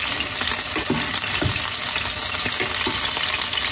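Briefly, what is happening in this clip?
Tuna steaks sizzling in hot oil in a frying pan: a steady frying hiss with scattered crackling pops.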